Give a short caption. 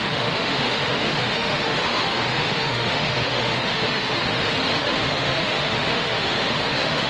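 Many power looms running together in a weaving shed: a loud, steady, even din with no distinct beats standing out.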